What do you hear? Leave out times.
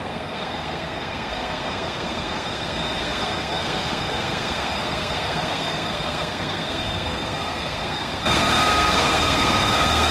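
Steady whine and rush of a running military jet turbine on an airfield ramp, several high whine tones held over a broad rush.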